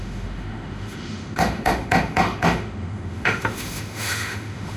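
Chinese cleaver chopping scallion on a thick wooden chopping block: a quick run of five chops, about four a second, a little past halfway, then one more chop.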